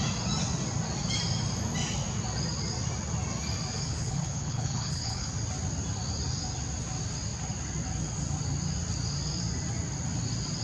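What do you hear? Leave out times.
Outdoor ambience: insects droning steadily.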